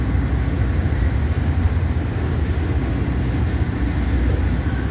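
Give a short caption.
Double-stack intermodal freight train rolling past at close range: a loud, steady rumble of wheels on rail and well cars passing.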